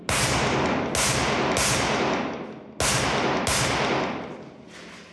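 Rifle fired five times in two quick strings, three shots then two, each shot leaving a long fading echo.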